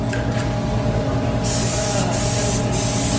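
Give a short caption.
Air-fed paint spray gun hissing as black paint is sprayed onto a truck frame.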